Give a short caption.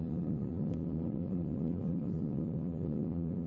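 Steady low drone inside a jet airliner's cabin as it taxis, the engines running at taxi power with an even level throughout.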